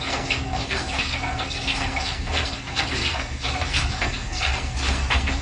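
Several pendulum clocks, grandfather clocks among them, ticking faintly, their ticks overlapping in an uneven run of about two a second.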